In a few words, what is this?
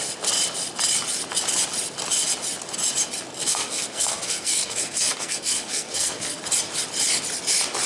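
rasp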